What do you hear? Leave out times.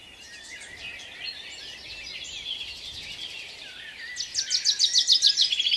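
Birdsong ambience: songbirds chirping and trilling.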